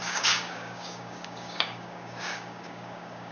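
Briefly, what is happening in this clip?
Handling noise from a wooden picture frame held in wire spring miter clamps, being gripped and lifted off the work surface: a few short scraping rubs and one light click, over a steady low electrical hum.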